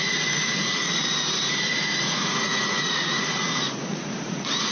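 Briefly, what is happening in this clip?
Black & Decker power drill spinning a garden auger bit into soil to bore planting holes, its motor whining steadily.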